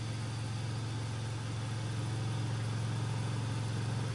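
Milling machine spindle running with a steady low hum while a bit in the drill chuck drills the first hole in an aluminium plate. It cuts off near the end as the machine is switched off.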